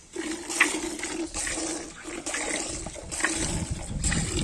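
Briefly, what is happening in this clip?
Cow being milked by hand.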